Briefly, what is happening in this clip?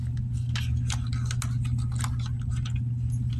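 Scattered light clicks and rustles of Bible pages being turned as the passage is looked up, over a steady low hum.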